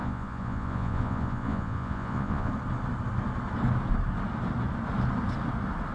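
Hero Super Splendor motorcycle's single-cylinder engine running steadily at cruising speed, mixed with wind noise over the helmet-mounted microphone. A brief low bump comes about four seconds in.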